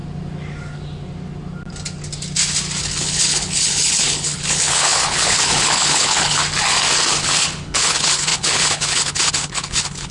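Aluminium foil crinkling and rustling as it is pressed and folded down over the rim of a baking dish. The crinkling starts about two seconds in and runs as a dense crackle of small clicks until near the end.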